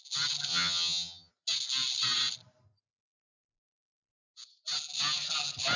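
A man's voice over a video-call connection, harsh and garbled so that no words come through, in three bursts with a pause of about two seconds before the last.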